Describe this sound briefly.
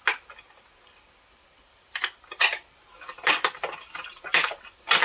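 Irregular light plastic clicks and taps of hands working at the housing of an ECHO 4310 SX chainsaw, prying its top cover loose.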